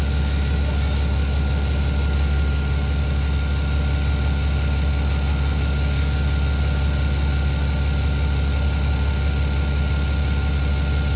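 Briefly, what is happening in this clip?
Engine of an ADL Enviro400MMC double-decker bus idling, heard from inside on the upper deck: a steady low drone with a faint, steady high whine above it.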